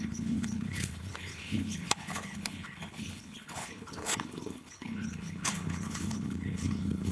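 Black leopard in heat giving low, drawn-out growling calls: two in the first half, the second short, then a longer one from about four and a half seconds in. The calling is part of her estrus display.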